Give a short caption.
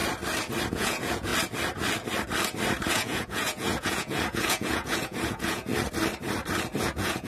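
Hand saw cutting across a thick, weathered wooden plank with quick, even back-and-forth strokes.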